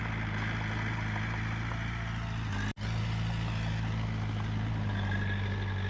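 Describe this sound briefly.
Komatsu D20 bulldozer's diesel engine running steadily under work, its drone wavering slightly with load.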